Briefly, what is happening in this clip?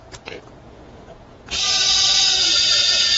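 XCOOL mini electric precision screwdriver spinning a tiny drill bit.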